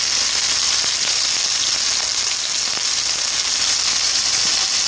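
Diced tilapia, chicken and skirt steak with onion sizzling steadily in hot oil in a wok, a constant high hiss.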